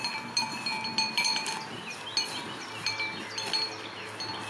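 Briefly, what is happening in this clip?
Metal chimes or bells ringing, with many irregular light clinks over a few sustained ringing tones.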